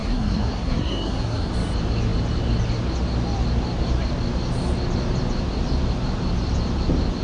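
Outdoor ambience: insects chirping in an even, repeating pulse over a steady low background rumble.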